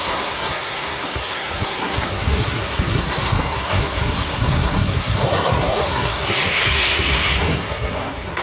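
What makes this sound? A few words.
camera dolly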